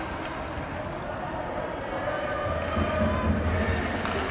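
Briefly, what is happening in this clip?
Ice hockey game sounds in an arena: sticks and puck knocking and thudding against the boards, with voices of spectators and players calling out throughout.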